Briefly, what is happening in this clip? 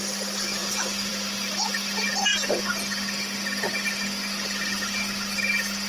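Metal lathe running, turning a steel motorcycle front fork tube against a cutting tool. A steady motor hum and hiss carry on throughout, with scattered short squeaks.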